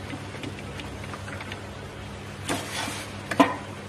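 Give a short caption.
Bowl-lift handwheel of an Anvil planetary mixer being cranked by hand: faint scattered ticks as it turns.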